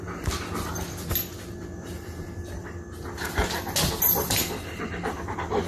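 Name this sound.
dog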